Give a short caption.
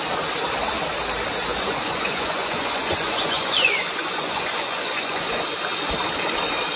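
Mountain stream flowing steadily.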